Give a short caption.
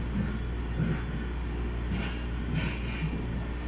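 Steady rumble and hum of a MARTA rail car running at speed, heard from inside the car, with brief rattles now and then.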